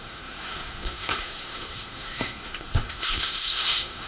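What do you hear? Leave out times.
Paper card inserts from a phone box being handled: several short swishes of card sliding and rubbing against card.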